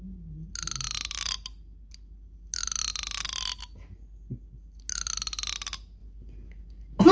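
A tabby cat gives three protesting cries as its head is patted. Each cry lasts about a second, falls in pitch and has a rattling edge.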